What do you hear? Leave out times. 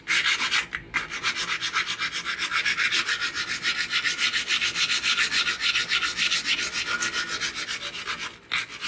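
Wooden straight-razor handle scale being shaped by hand with a file and abrasive, in rapid back-and-forth rasping strokes.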